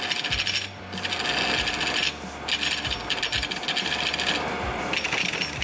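A turning tool cutting a spinning wooden bowl blank on a ShopSmith Mark V lathe: a rapid chattering rasp of wood being roughed, coming in several bursts as the tool is pressed in and eased off, over the steady whine of the lathe's motor.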